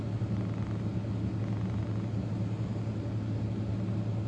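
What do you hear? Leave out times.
Handheld massage gun running steadily against a dog's furry back: an even low electric buzz with a few overtones that holds one speed throughout.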